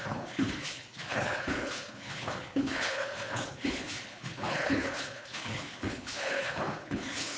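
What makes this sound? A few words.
breathing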